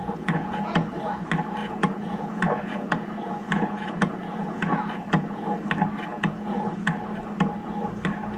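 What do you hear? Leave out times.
Low-temperature Stirling engine running.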